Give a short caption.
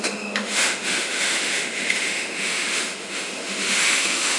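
Sliding mosquito-net screen pushed back and forth along its track.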